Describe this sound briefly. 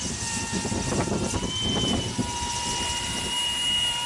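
Electric motor and propeller of a radio-controlled gyrocopter whining steadily in flight, shifting slightly in pitch.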